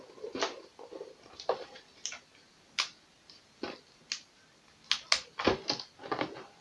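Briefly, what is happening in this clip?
Latex twisting balloon being inflated and handled.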